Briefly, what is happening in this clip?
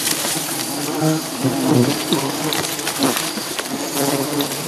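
Agitated swarm of giant honeybees buzzing thickly around the microphone, with single bees now and then swooping close in a wavering, rising-and-falling drone. The colony has been disturbed and is attacking and stinging the people near the nest.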